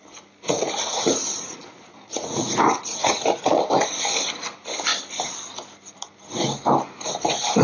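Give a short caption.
Light cardstock being folded along its score lines and creased with a bone folder: paper rustling and crackling as the flaps bend up, and the scrape of the folder rubbing along a fold.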